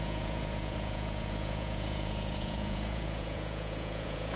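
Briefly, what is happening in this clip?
John Deere 318 garden tractor's air-cooled twin-cylinder engine running steadily, driving a front-mounted Deere 49 snowblower as it throws snow.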